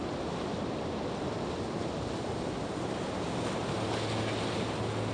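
Waterfall pouring down a cliff onto rocks, a steady even rush of falling water. A low steady hum joins about two-thirds of the way in.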